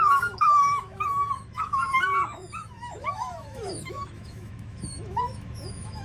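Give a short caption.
A litter of shepherd puppies whining and yipping.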